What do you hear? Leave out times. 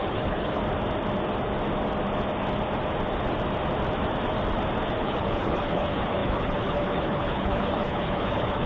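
Sonic Modell Reptile S800 flying wing in flight, heard from its onboard camera: the electric pusher motor and propeller give a steady whine over heavy wind rush.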